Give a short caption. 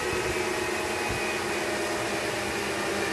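Ford Ranger's engine pulling up through its revs on a dynamometer power run.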